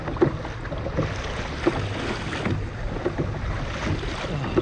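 Kayak being paddled hard through rough, choppy sea: water sloshing against the hull with irregular sharp splashes or knocks about once a second, over a low rumble of wind on the microphone.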